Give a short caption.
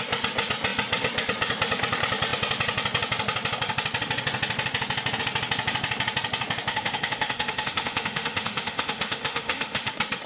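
A 4-inch scale Fowler live-steam traction engine driving past, its steam exhaust chuffing in a rapid, even beat.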